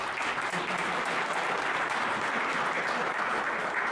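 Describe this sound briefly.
Audience applauding.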